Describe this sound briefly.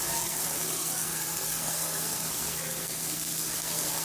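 Steak sizzling on a hot stone grill plate.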